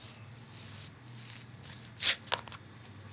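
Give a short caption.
Silicone spatula scraping and pressing soft butter cookie dough around a mixing bowl.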